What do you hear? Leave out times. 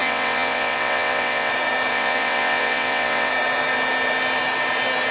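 Handheld craft heat gun blowing steadily with a steady fan whine, heat-setting white pigment ink on foil card stock.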